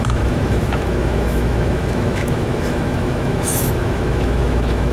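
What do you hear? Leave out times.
Chopsticks and a spoon clicking and clattering against bowls and plastic food containers.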